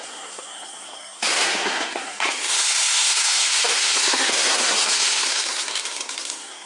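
Consumer firework cake (an 18-shot 500-gram aerial repeater) firing its last shots. A sharp burst comes about one and a half seconds in, followed by a dense stretch of bursting and crackling that then fades away.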